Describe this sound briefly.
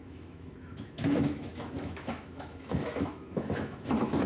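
Irregular clicks, clunks and rattles of hand tools and hardware being handled.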